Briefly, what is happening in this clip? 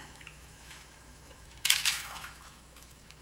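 Fresh bomdong (spring cabbage) leaves rustling and crunching as handfuls are dropped and pressed into a pan of boiling salted water to blanch. The sound comes as a series of short, crisp bursts.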